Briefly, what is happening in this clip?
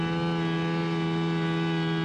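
Modified garden tractor engine running at high, steady revs under load while pulling a weight sled.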